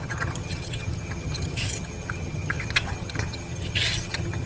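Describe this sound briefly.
Baby macaque biting and chewing a slice of watermelon: many small, irregular clicks and bites, over a steady low hum.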